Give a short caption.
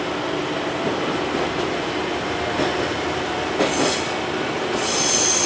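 Diesel railcar running slowly through a station turnout, its engine and rolling noise steady.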